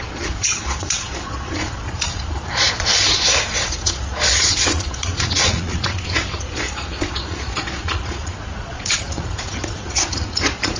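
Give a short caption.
Close-miked chewing and biting of stir-fried meat and green peppers, with irregular wet clicks and crunches from the mouth.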